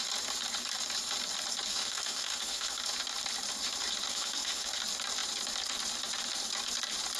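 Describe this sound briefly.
Steady rain falling on a window, a dense, even patter of many small drop taps with no let-up.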